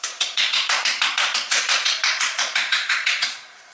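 Twist-top spice mill grinding cumin: a quick, even run of dry clicks, about seven a second, that stops about three seconds in.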